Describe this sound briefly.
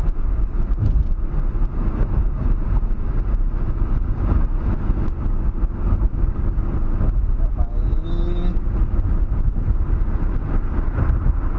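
Steady tyre and road noise with engine drone heard from inside a car cruising on a highway.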